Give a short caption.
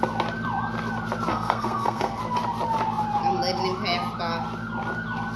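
Emergency vehicle sirens.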